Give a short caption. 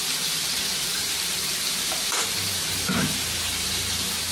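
Small prawns frying in hot oil in a pan, giving a steady sizzle.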